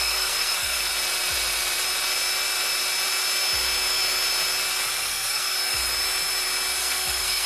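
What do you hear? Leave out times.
Electric drill spinning a wire brush against a steel seat bracket, scrubbing the fresh welds and old rust clean.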